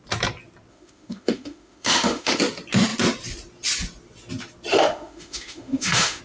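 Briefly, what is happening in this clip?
Blender crushing ice and fruit: irregular knocks and clatter of ice in the jar.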